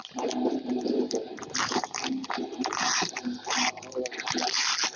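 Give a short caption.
Foil trading-card pack wrapper being torn open and crinkled by hand, in irregular bursts of rustling and tearing.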